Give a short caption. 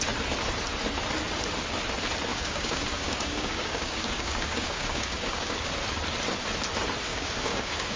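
Steady rain-like hiss with many small crackling ticks.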